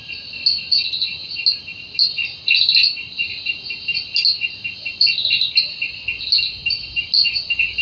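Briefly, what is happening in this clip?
Cicadas calling.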